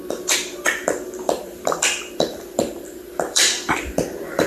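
A man making quick, sharp mouth clicks in a loose rhythm, about three a second, playing with a baby.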